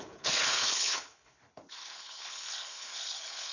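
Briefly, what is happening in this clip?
Cordless power tool running in spurts as it loosens a spark plug from a 305 Chevy small-block.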